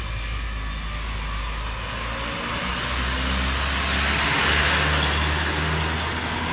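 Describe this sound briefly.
Road traffic.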